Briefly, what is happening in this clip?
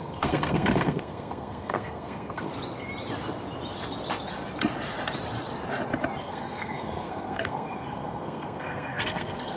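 Small garden birds chirping and calling throughout, many short high chirps over a steady outdoor background.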